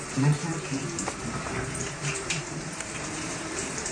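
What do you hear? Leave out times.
Eggs and bacon sizzling in a frying pan on a gas hob, with scattered clinks of dishes and cutlery being handled at the sink.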